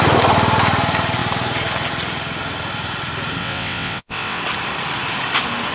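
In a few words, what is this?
motor vehicle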